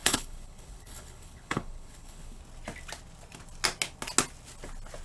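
A handful of sharp, irregular clicks and knocks over a low steady room hum.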